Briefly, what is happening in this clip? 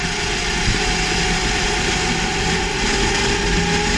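Racing kart's motor and drivetrain heard from the kart itself, a steady mechanical whir and rattle whose pitch rises and falls slowly with speed through the corners.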